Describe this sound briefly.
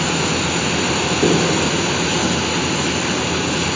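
The car ferry M/V Kitsap under way out of its slip: a steady low engine hum and rumble over the rushing churn of its propeller wash.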